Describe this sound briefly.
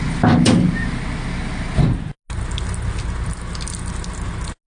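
Forklift engine running steadily, with intermittent metallic clanks and knocks of loading.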